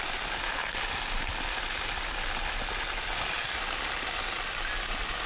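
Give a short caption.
Rain falling on the standing water of a flooded rice paddy: a steady even hiss with a few scattered drop ticks.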